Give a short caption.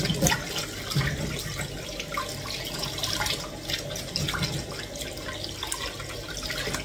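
Kitchen tap running into a stainless steel sink while coconut pieces are rinsed by hand in a plastic tub, with irregular splashing and small knocks.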